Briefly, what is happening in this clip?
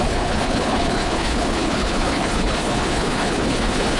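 Case IH combine harvesting soybeans, heard close by.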